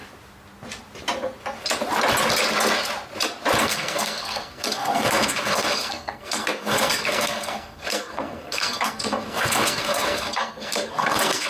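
Honda GCV160 mower engine being pull-started over and over: six or seven recoil-starter pulls about a second apart, each a rattling crank that never catches. The engine won't fire, which the owner puts down to a carburetor gummed up from sitting.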